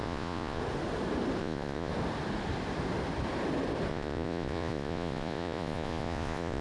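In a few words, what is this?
ocean waves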